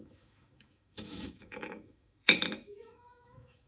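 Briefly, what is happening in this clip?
Typing on a compact white wireless computer keyboard: irregular runs of soft key clicks.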